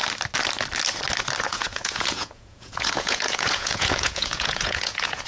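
Thin clear plastic zip bag crinkling and crackling as it is handled, in a dense run of irregular crackles with a short pause about two and a half seconds in.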